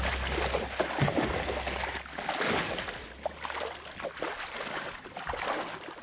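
Water splashing and sloshing alongside a kayak as a hooked Chinook salmon thrashes and is scooped into a landing net, with short irregular splashes.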